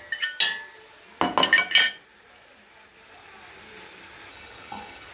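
Metal fork clinking and scraping against a ceramic plate as shredded chicken is knocked off it into a steel pot: a run of sharp clinks, with a louder cluster of several about one and a half seconds in, then only a faint hiss.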